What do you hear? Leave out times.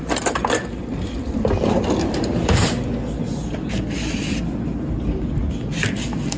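Rummaging in a wooden kitchen drawer: a quick run of clicks and clinks of utensils.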